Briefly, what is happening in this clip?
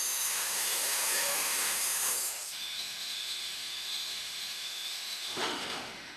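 A DeWalt 20V cordless angle grinder with a 4½-inch cut-off wheel cutting through steel angle and strap. It makes two long cuts with short bursts between them.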